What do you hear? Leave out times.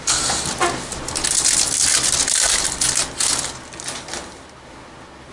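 Foil wrapper of a Bowman Chrome baseball card pack crinkling and tearing as it is ripped open.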